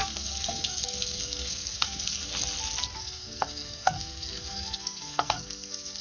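Hilsa fish steaks sizzling in shallow oil in a frying pan, with a few sharp clicks of a spoon as the pieces are lifted out. The sizzle eases about two and a half seconds in.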